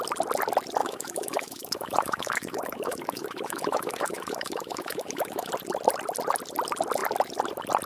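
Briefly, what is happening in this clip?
Water bubbling and splashing steadily: a dense, unbroken crackle of many small droplets.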